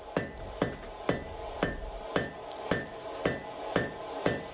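Hand hammer striking a glowing half-inch square bar on a farrier's anvil, about two blows a second, each blow with a short ring: the hot bar is being drawn down into a smooth taper.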